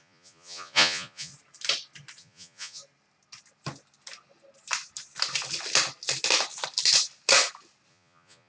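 Wrapping and cardboard of a hockey card box being slit and torn open by hand: scattered sharp crackles and rips, with a dense run of tearing from about four and a half seconds in to nearly eight.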